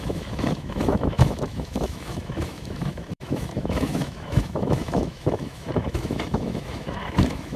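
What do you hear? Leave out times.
Dog sled running along a snow trail behind its team: a steady rush of noise with frequent irregular knocks and jolts from the sled.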